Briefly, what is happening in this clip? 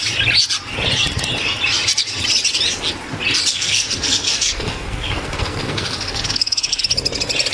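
A large flock of budgerigars chattering together without pause, many high calls and squawks overlapping: the busy sound of a budgie breeding room.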